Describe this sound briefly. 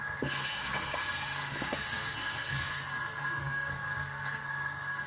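A draw on a hookah.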